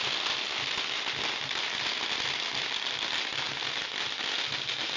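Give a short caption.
Long strings of Chinese firecrackers going off in a dense, unbroken rapid crackle of bangs, kept up at an even loudness.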